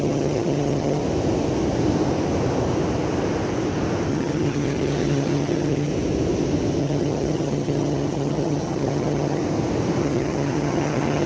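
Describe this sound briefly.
Rough surf breaking on the beach, mixed with wind buffeting the microphone.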